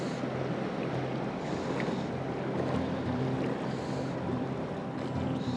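Shallow mountain creek running steadily over rocks and riffles, a continuous rushing hiss.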